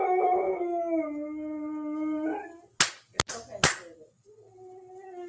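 A man's voice stretches a word into one long held, sung tone, howl-like and steady in pitch, lasting almost three seconds. A few sharp clicks follow, then a shorter, quieter held vocal tone near the end.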